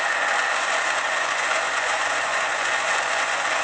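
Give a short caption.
Handheld gas torch flame hissing steadily while it heats a copper pipe fitting to sweat-solder the joint.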